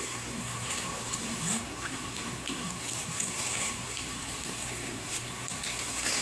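A small puppy crunching dry kibble from a bowl: faint, scattered crunches and clicks.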